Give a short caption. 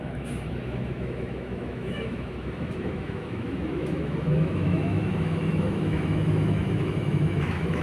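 City bus running, heard from inside the passenger cabin.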